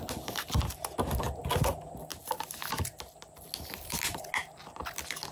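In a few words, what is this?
plastic tray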